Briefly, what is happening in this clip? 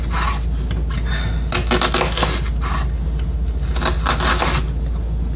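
Kitchen knife cutting through a white onion and tapping on a wooden cutting board in runs of quick cuts, about six runs with short pauses between them.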